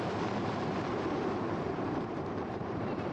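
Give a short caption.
Wind buffeting the camera microphone: a loud, steady rush of noise.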